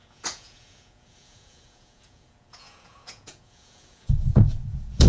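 A sharp click, a few faint ticks, then loud, deep bumps and rubbing close to the microphone near the end, peaking twice.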